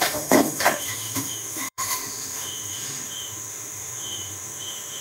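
Wooden spatula stirring crumbled egg podimas in a nonstick pan: a cluster of quick knocks and scrapes over the first two seconds. After that, only a faint hiss with a few short high chirps.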